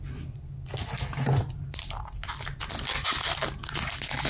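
Foil wrapper of a Pokémon trading card booster pack crinkling and crackling as it is handled and torn open. It starts about a second in and gets louder and denser toward the end.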